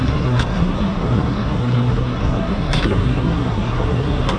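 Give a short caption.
Steady low rumble of distant traffic, with a few sharp clicks scattered through it.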